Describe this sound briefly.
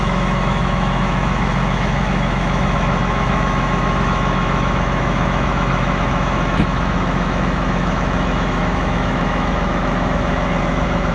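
John Deere 8295RT tracked tractor's six-cylinder diesel engine running steadily at low revs as the tractor moves slowly on its rubber tracks.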